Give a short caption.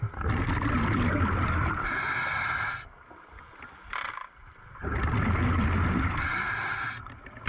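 A diver breathing underwater through a scuba regulator.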